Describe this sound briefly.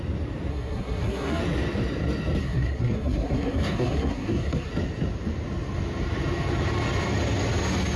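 Amtrak Pacific Surfliner train departing.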